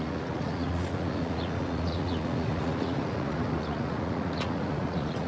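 Steady outdoor background noise with a faint low hum, and a few short, faint bird chirps scattered through it. A single sharp tick about four and a half seconds in.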